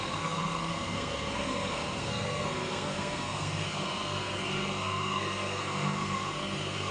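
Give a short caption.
Three-motor semiautomatic glass beveling machine running: its motors drive diamond wheels that grind a straight glass edge under a flow of coolant water. The result is a steady machine hum and whine, with a low hum that keeps cutting in and out.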